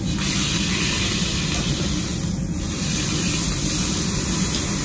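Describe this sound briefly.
Wagyu beef sizzling on a yakiniku grill.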